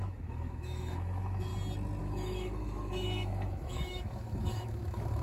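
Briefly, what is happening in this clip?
Heavy diesel engines running.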